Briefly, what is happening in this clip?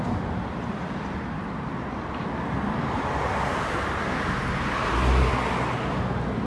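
A road vehicle passing by.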